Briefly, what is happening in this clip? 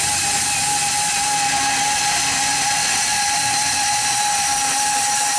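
Milwaukee M12 cordless compact band saw cutting through 40 × 40 mm hollow square steel tube with a 2 mm wall.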